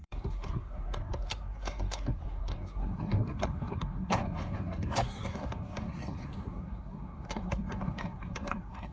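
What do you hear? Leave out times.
Irregular small plastic clicks and taps from a steering-column clock spring housing being handled and fitted onto the column, over a faint steady low hum.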